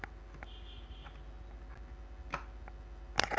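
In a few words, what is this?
phone handling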